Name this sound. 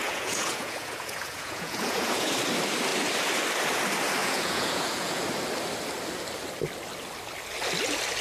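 ocean waves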